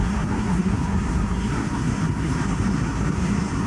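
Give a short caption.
Kobelco 7055 crawler crane's diesel engine running steadily, with a faint high whine over it.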